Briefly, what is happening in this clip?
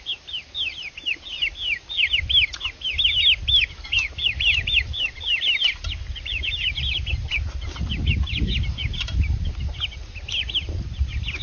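Chickens calling.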